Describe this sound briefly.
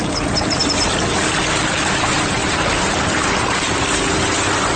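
Lake water trickling and lapping steadily, with a bird giving short, high chirps a few times.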